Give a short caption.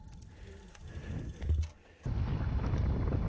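Wind noise on the microphone of a camera riding along on a moving bicycle, mixed with tyre noise on the road.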